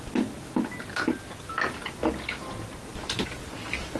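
Someone biting and chewing a piece of crisp dark chocolate: about seven short clicks at irregular intervals.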